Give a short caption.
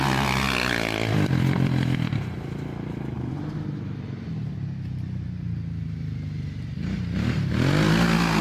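Quad bike (ATV) engine revving up and down repeatedly as it is ridden around on dirt, with several louder surges as it throttles hard or passes close.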